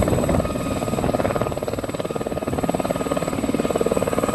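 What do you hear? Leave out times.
Light turbine helicopter hovering down onto a landing pad and settling: a steady rotor chop under a high, thin turbine whine.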